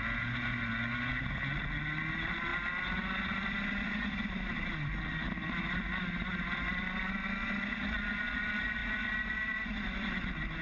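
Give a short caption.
Rotax Max 125cc two-stroke kart engine heard onboard at racing speed, its pitch climbing under acceleration and dropping for the corners, over and over through a lap.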